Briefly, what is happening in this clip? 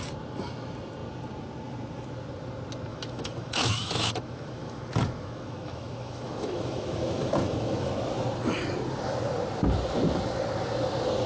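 Steady hum of a running central air handler. Over it come several short whirs of a cordless drill-driver backing out screws, and metal clatter as the sheet-metal access panel is handled and removed.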